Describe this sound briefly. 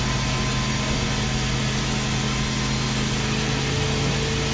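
Sawmill band saw ripping lengthwise through a large teak log: the blade and motor run loud and steady, with a continuous low hum under the noise of the cut.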